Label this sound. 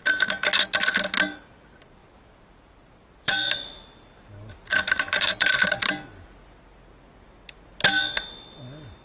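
air rifle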